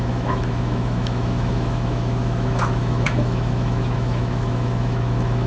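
Saltwater aquarium running: a steady low electric hum from its pumps under a continuous wash of moving water, with a few faint clicks about three seconds in.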